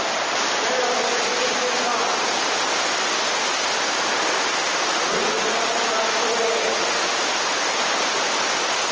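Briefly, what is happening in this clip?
FlowRider sheet-wave machine running: a steady, loud rush of water jetting up and over the ride surface. People's voices come and go underneath.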